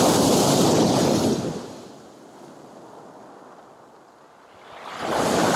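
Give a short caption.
Sea surf on a pebble shore.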